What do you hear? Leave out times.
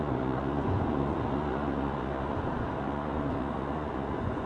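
Car driving at road speed on asphalt, heard from inside the cabin: a steady engine hum under continuous tyre and road noise.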